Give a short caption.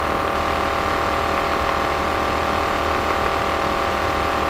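Steady drone of an RV-9A light aircraft's engine and propeller in cruise flight, heard inside the cockpit, with a steady hum over it.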